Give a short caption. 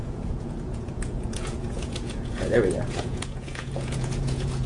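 Clear plastic shrink wrap crinkling and tearing as it is worked off a DVD box set by hand, with scattered small clicks and rustles of handling.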